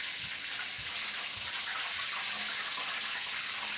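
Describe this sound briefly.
Chicken pieces frying in hot oil in a wok: a steady sizzle, with a few light taps of tongs on the pan as cooked pieces are lifted out.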